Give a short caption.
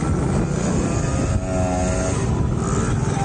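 A small engine running steadily and loudly, without a break.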